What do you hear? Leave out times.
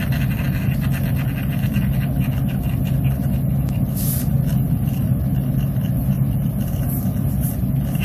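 A small motorized display turntable humming steadily as it rotates.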